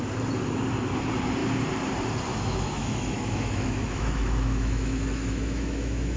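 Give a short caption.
A motor vehicle's engine running steadily with road noise.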